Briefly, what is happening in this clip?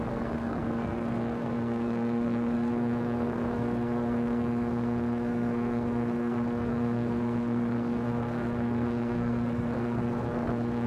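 Motor and propeller of a radio-controlled SIG Senior model airplane in cruising flight, picked up by a camera on board.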